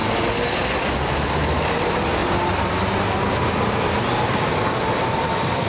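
Electric streetcars running on street tracks amid road traffic: a steady wash of traffic and rail noise, with a faint slowly rising whine.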